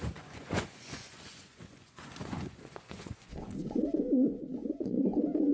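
Two sharp knocks about a second apart and some scuffling, then pigeons cooing in a low, wavering run from about three and a half seconds in.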